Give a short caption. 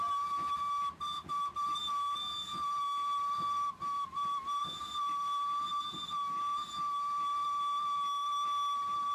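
WP-class 4-6-2 steam locomotive running, heard from the cab as a broad rumble.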